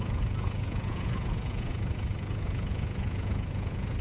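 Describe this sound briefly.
Mahindra Yuvo tractor engine running steadily under load, powering a groundnut thresher, with the thresher clattering as groundnut plants are fed into it.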